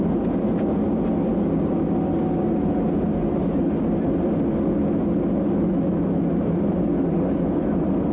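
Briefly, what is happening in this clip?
Steady cabin noise of an Airbus A319 taxiing after landing: its jet engines run at low thrust under a constant dull rumble, heard from inside the passenger cabin.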